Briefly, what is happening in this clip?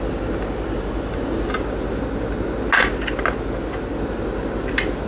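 Small clicks and taps of hard plastic model kit parts being handled and test-fitted together.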